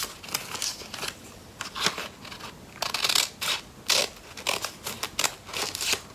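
Scissors cutting through folded paper: a run of short, uneven snips.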